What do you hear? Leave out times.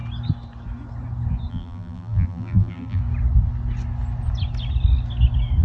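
Wind rumbling on the microphone, with small birds chirping in short bursts a few times.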